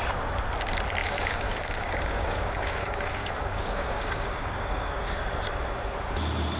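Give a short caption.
Steady high-pitched chorus of insects such as crickets.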